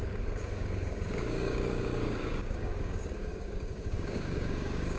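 Yamaha Serow 250's air-cooled single-cylinder four-stroke engine running under way with a steady low rumble. The engine note rises and eases off twice as the throttle changes.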